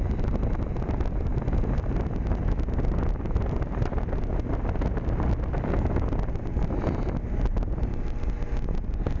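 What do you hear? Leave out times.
Trane XL20i heat pump's outdoor unit running in cooling on its low stage (about 1.5 tons): the condenser fan's discharge air gives a loud, steady rumble and buffets the microphone.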